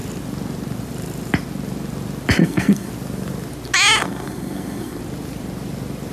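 Domestic cat purring steadily, with a quick run of sharp clicks about two and a half seconds in and one short, high meow about four seconds in.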